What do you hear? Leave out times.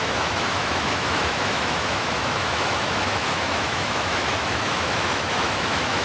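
Heavy rain falling steadily as an even, dense hiss.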